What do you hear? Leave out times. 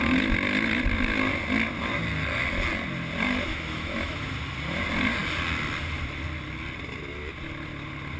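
Motocross bike engine heard on board the bike being ridden, revving up and down as the throttle is worked hard.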